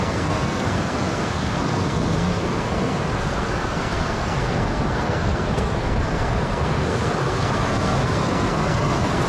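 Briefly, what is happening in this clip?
Surf breaking and washing over a rocky shore, a steady rushing, with wind rumbling on the microphone.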